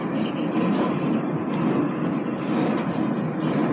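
Steady low background noise, an even hum-like rush with no distinct knocks or tones.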